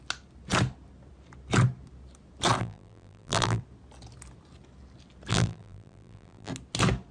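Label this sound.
slime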